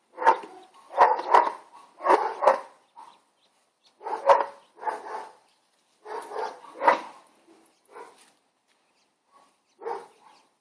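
Boston terrier play-barking at another dog in quick runs of several barks with short pauses between, fewer and farther apart near the end.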